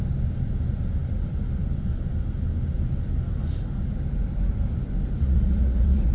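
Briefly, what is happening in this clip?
Steady low rumble of a bus driving through town traffic, heard from inside the cabin.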